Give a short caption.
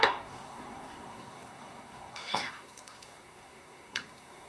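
Kitchen work sounds. First a wooden spoon knocks and scrapes against a glass food-storage container and a ceramic bowl.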